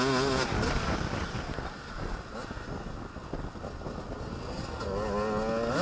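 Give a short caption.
Dirt bike engine ridden on a motocross track, revving up and easing off again and again, its pitch climbing in several rising sweeps, with wind rushing over the helmet-mounted microphone.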